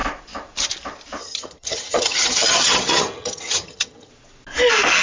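Dry, crisp Jerusalem artichoke chips rustling and clicking on a foil-lined metal baking tray as it is handled and slid onto the rack of a toaster oven, with a louder clatter near the end.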